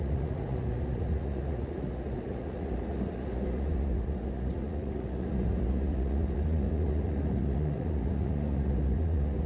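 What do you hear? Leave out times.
Car driving along a street: a steady low rumble of engine and tyres, the engine note shifting up and down in pitch now and then as it speeds up and slows.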